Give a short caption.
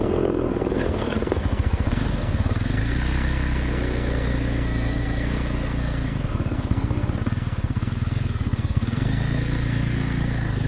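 Dirt bike engine running, its pitch rising and falling again and again as the throttle is worked.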